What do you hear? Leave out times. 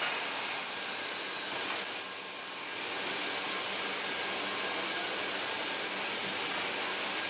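Inline pail filling and lidding machine running, a steady mechanical din of the slat-chain conveyor and lidding station as pails are carried through and lidded.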